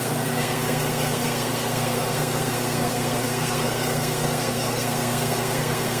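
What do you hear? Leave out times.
Grizzly G9972Z bench lathe running at a steady speed with a low, even hum while its tool cuts a 6061 aluminum blank.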